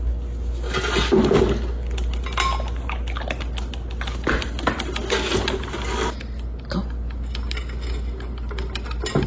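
Irregular clicks, taps and rustling as a dog is handled into a plywood go-kart seat: claws and the metal harness ring on the wood, with a louder knock about one and a half seconds in.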